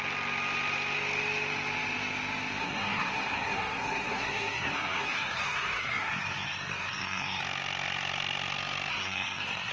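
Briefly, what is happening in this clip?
Ghazi 65 hp diesel tractor engine running steadily under load, driving a wheat thresher through its PTO shaft, with the thresher's drum and fan running. A higher whine wavers in pitch over the engine's steady drone.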